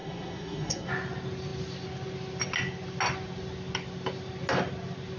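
Sharp metallic clicks and taps of circlip pliers and a steel snap ring against the piston as the piston-pin retaining clip is worked into its groove in a Perkins 1300 series diesel piston. About five separate clicks, the loudest near the end.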